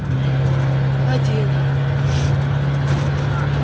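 Van engine and road noise heard from inside the moving vehicle's cabin: a steady low drone that steps up in pitch just after the start and then holds.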